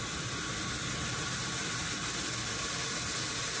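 Tomato, chickpeas and spices frying in oil in an aluminium pressure-cooker pot: a soft, steady sizzle.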